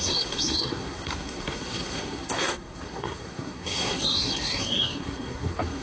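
Small birds chirping: a quick run of short arching chirps at the start and a few more around four to five seconds in, over a steady outdoor hiss. Light clicks and a short rustle from handling the pot and gravel come in between.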